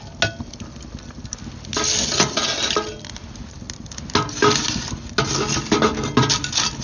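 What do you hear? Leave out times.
Wood fire crackling and popping in a small steel wood stove with its door open.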